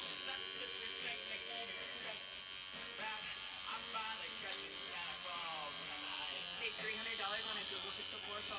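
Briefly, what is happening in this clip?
Electric tattoo machine buzzing steadily while tattooing skin on the head.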